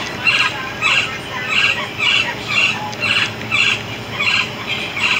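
Red-bellied woodpecker calling: a series of short trilled calls, about two a second.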